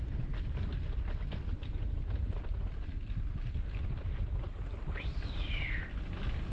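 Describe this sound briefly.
Wind rushing over the microphone of a camera on a moving mountain bike, with the rattle of the bike over a rough, wet dirt track.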